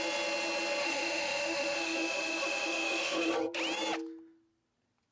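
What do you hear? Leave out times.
Handheld power drill with a 1/8 inch bit drilling a hole into a metal plate. There is a short blip.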